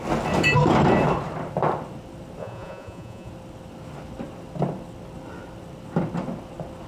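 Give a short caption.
Handling noise.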